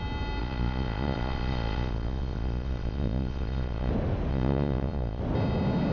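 Wind rushing over the microphone of a paraglider in flight. A steady high tone sounds for about two seconds near the start and again briefly near the end.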